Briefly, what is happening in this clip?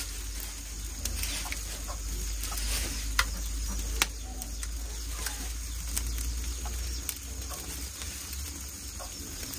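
Meat sizzling in a wire grill basket over glowing wood embers.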